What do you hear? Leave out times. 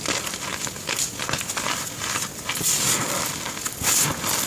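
Hands crushing and crumbling a molded block of reformed gym chalk and squeezing the broken chunks: irregular dry crunches and crackles, with a few louder snaps along the way.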